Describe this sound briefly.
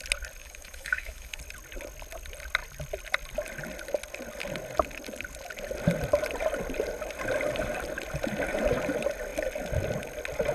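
Muffled underwater water noise heard through the camera underwater.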